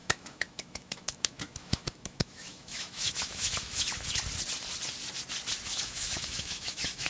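Bare hands patting together in quick, light, irregular taps. From about two and a half seconds in, the palms rub against each other in a steady soft hiss.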